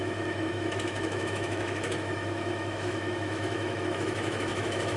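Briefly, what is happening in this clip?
Metal lathe running steadily while a carbide-insert tool turns down a spinning steel workpiece held by the chuck and a tailstock live centre: a steady motor and gearbox hum with cutting noise.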